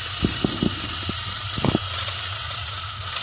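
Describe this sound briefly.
Battery-powered Thomas & Friends toy engines running on plastic track.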